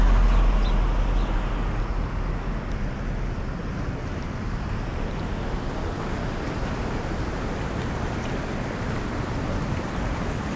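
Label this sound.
car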